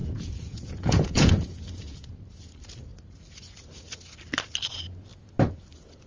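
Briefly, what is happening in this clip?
Handling noises as a 25mm M919 sabot round is taken apart by gloved hands: sharp clicks and knocks of its metal and plastic parts.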